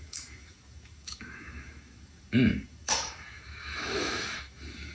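Mouth sounds of someone tasting a sip of bourbon: a few wet lip and tongue smacks, a short throaty 'mm' about two and a half seconds in, then a breathy exhale through the mouth.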